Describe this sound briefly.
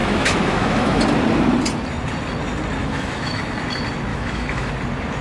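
Road traffic on a city street.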